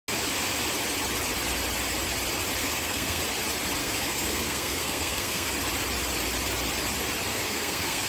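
Kakolat waterfall: a steady, even rush of falling water, cutting in suddenly just after the start.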